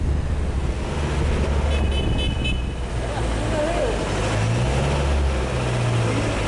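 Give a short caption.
Vehicle engine running steadily under load, heard from inside as it climbs a steep street, its pitch rising and falling with the throttle.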